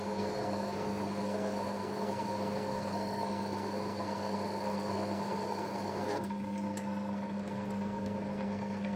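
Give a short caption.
Centre lathe running steadily during thread cutting, a low motor and gear hum throughout.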